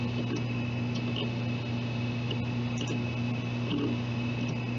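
Steady low electrical hum with a thin high tone above it, and a few faint, irregular clicks.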